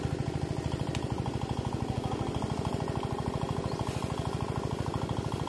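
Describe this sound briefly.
A small engine running steadily at an even speed, with a rapid, regular thumping beat.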